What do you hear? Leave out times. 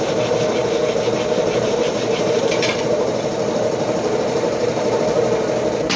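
Steady mechanical hum of an engine running.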